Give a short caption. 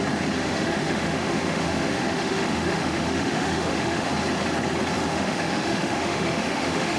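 Kubota DC-105X rice combine harvester running under load while harvesting: the steady drone of its diesel engine mixed with the clatter of the cutting and threshing machinery.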